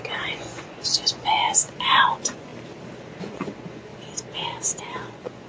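A woman whispering softly, two short runs of breathy whispered words: one about a second in and another near the five-second mark.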